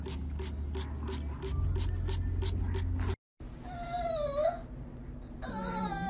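A pug puppy lapping at the nozzle of a pet water bottle makes a quick run of wet clicks. After a cut, a pug whines in high, wavering cries: a short one about four seconds in and a longer one about five and a half seconds in.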